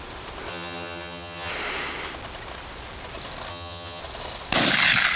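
A single shotgun shot about four and a half seconds in: a sharp crack, then about a second of echo dying away.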